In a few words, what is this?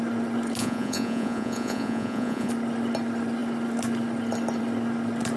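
ceramic media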